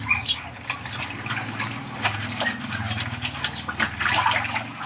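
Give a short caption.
Water sloshing and splashing in a plastic basin as clothes are rubbed and swished by hand in soapy water, in uneven bursts.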